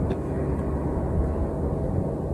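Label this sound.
background rumble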